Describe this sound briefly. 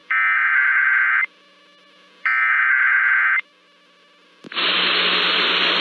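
NOAA Weather Radio Emergency Alert System activation.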